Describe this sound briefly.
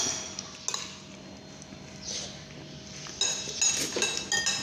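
Metal spoon clinking and scraping against a ceramic plate while scooping rice and soup: a few scattered clinks.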